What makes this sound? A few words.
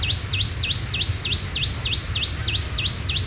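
train horn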